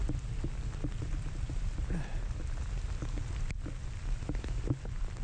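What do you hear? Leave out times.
Freezing rain falling and pattering on surfaces, with many scattered drips ticking close by over a steady low rumble.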